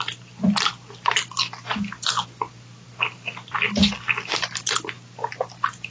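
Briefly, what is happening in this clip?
A man biting and chewing fried food: irregular wet mouth clicks and crunches, with three soft low thumps spread through the chewing.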